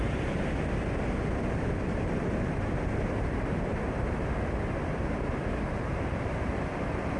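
Steady, low rumbling roar of a rocket's engines during launch, heard from far away.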